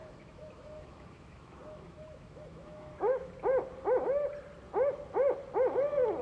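Barred owl calling to another barred owl: a loud series of about nine hoots over three seconds, the last notes drawn out and falling. Fainter hoots come before it in the first half.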